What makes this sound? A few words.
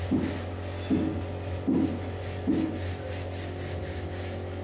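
machine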